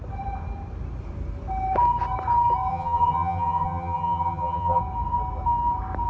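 Vehicle siren in two-tone hi-lo mode, alternating between two pitches, starting about one and a half seconds in, over the low rumble of a vehicle engine.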